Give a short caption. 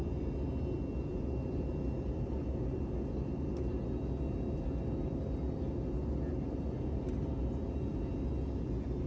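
Steady cabin noise of a jet airliner in flight, heard from a window seat: the turbofan engines running and air rushing past the fuselage, strongest in the low range, with a few faint steady tones in it.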